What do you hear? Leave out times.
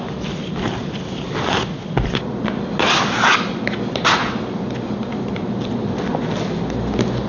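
Bread dough being kneaded by hand on a bamboo cutting board: irregular thumps and slaps as the soft dough is pushed and thrown against the wood, with brief rubbing scrapes.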